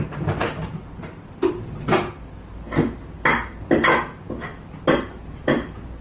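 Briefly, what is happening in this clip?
Dishes and utensils clinking and knocking.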